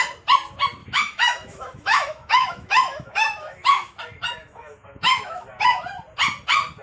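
Small poodle barking rapidly and insistently, about three sharp barks a second with a short pause a little after the middle; the owner puts the barking down to jealousy of a stuffed toy.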